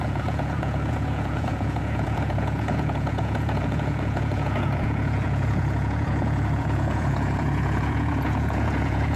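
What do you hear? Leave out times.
Takeuchi TB135 mini excavator's diesel engine running steadily as its arm and bucket are worked.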